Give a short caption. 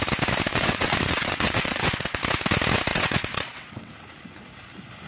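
Ground fountain firework spraying sparks with a loud hiss and a dense, rapid crackle.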